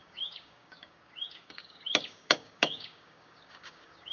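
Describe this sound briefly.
Hammer blows on a steel drift bar held against an excavator final drive bearing, knocking the bearing out of its housing. Sharp metallic strikes come in bursts of two to six blows.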